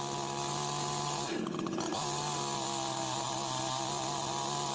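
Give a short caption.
Ogawa two-stroke chainsaw cutting across a log, its engine running steadily under load with a few shifts in pitch.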